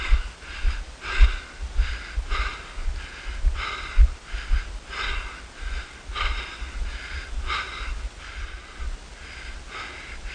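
A person breathing hard in short, repeated breaths while walking uphill on grass and pine needles, with low footfall thumps.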